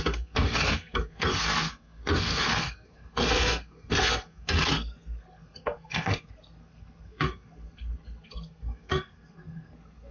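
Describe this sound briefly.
Herb grinder being twisted back and forth.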